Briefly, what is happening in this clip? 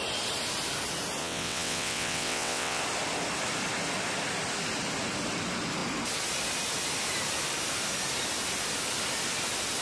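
An F-35B Lightning II hovering for a vertical landing, its jet engine and lift fan giving a steady, loud roar.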